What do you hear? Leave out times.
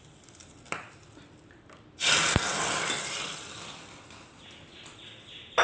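Hot butter-fried bread cubes tipped from a ladle into a pot of soup.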